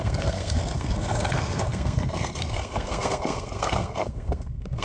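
Wind rumbling on the microphone, with scattered crunches and scrapes of loose stones and gravel as a rope is handled on rocky ground.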